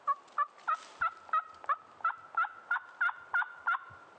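A run of about a dozen loud turkey yelps, roughly three a second, ending about four seconds in.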